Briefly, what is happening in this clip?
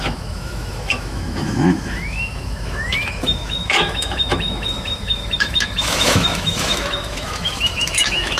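Hand tools and sockets clinking and an air hose being coupled.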